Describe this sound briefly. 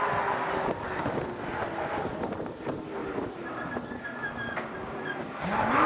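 City street traffic heard from a moving electric scooter, played back sped up, so engines and tyres slide quickly up and down in pitch.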